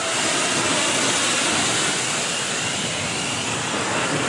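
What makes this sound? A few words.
pressure washer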